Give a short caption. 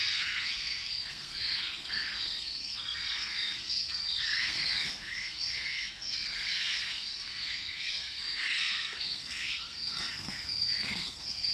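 Hundreds of young quail chicks crowded together, peeping and chirping in a dense, continuous high-pitched chorus.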